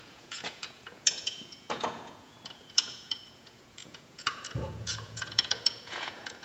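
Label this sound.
wrench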